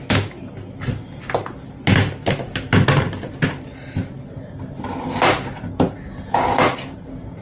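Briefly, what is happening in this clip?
Chef's knife cutting peeled potatoes into chunks on a bamboo cutting board.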